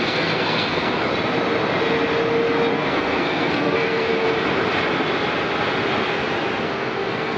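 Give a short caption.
Twin jet engines of a Boeing 777 on landing approach.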